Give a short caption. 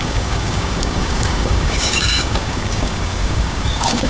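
Cleaver working a pineapple on a round wooden chopping block: a few sharp knocks.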